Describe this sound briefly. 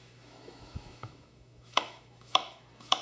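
Knife slicing mushrooms on a wooden cutting board.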